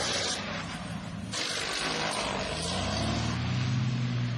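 Two bursts of rushing noise, then a low engine drone that rises slightly and holds steady.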